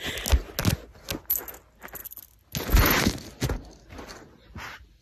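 A kitten nosing and pawing at a phone lying on the floor, knocking against the phone close to its microphone: a quick string of sharp taps and knocks, then a longer rubbing scrape about two and a half seconds in, and a few fainter taps.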